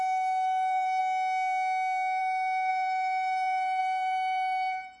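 Indian Railways electric locomotive's air horn sounding one long, loud blast on a single steady note rich in overtones. It starts abruptly and cuts off about five seconds in, leaving a short echo.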